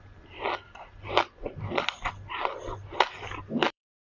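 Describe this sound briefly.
Close-miked chewing of a mouthful of black sesame seeds: a string of sharp, crunchy crackles.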